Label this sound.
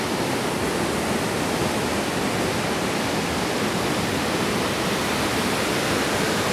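flowing water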